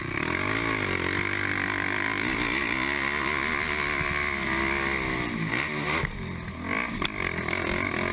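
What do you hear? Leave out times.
Honda TRX450R quad's single-cylinder four-stroke engine racing around a motocross track, revving up and down with the throttle and gear changes.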